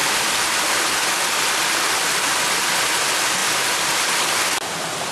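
Water from a small forest waterfall cascading over rocks into a pool, a steady rushing. It turns a little quieter about four and a half seconds in.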